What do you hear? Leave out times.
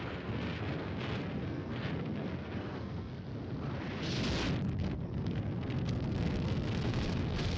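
Storm wind gusting hard against the microphone.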